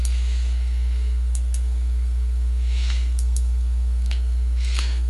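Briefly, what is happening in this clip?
Computer mouse clicking.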